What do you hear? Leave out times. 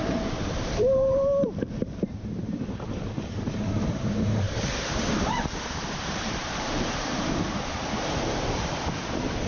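Water rushing under an inflatable raft as it slides down a water-slide tube, with wind buffeting the camera microphone.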